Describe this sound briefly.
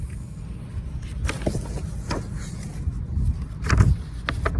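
Paper pages of a picture book being handled and turned.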